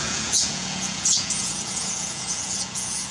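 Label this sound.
vehicle engine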